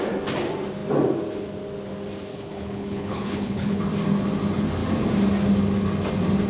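KONE MonoSpace machine-room-less traction elevator car travelling, heard from inside the cabin: a steady hum that grows slightly louder in the second half, with a knock at the start and another about a second in.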